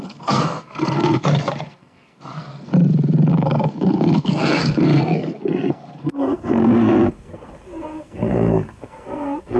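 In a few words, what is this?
animal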